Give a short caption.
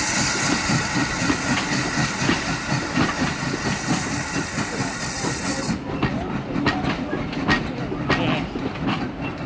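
Steam locomotive working, its exhaust beats coming in a steady rhythm that gradually quickens.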